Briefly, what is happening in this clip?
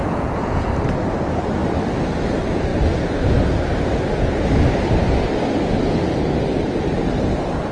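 Steady outdoor rushing noise, heaviest in the low end.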